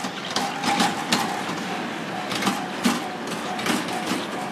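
Japanese railway level-crossing warning bell ringing, a repeating clanging tone, signalling that a train is coming with the barriers down.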